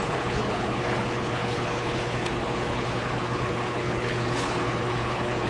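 A steady machine hum over an even hiss, holding level without change.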